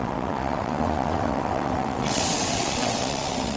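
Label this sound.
tram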